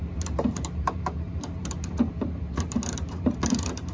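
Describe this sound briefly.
Hand ratchet with a 10 mm socket on an extension clicking in short, irregular strokes as a headlight mounting bolt is backed out, over a steady low hum.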